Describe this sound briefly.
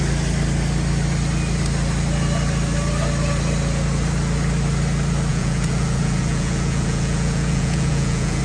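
A steady low engine-like hum running at a constant speed, under an even hiss.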